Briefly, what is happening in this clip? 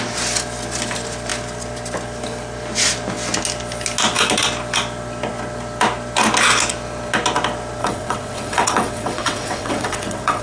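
Hand screwdriver driving screws up into a wheelchair's armrest bracket: a run of irregular small clicks and scrapes.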